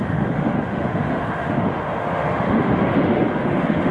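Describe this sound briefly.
Jet engines of a twin-engine airliner on its landing roll-out just after touchdown.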